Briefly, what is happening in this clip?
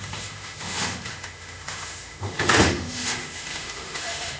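The hinged metal wheel-cover doors of an old floor-standing band saw being unlatched and swung open, with knocks and rattles.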